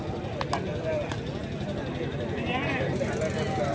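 Babble of many voices from a crowd of spectators around a kabaddi court, with three sharp clicks in the first second and a half.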